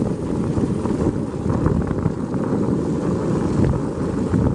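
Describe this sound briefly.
Steady road noise from inside the cab of a vehicle driving on a snow-covered road: tyres running through packed snow and slush, with engine noise underneath.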